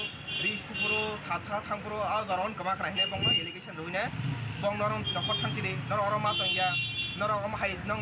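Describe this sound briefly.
A man talking over roadside traffic.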